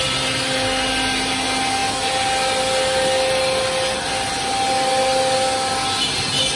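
Chencan M1325AG CNC router's spindle motor running with a steady whine while its bit routes a straight groove in a wooden board, under a continuous hiss of cutting.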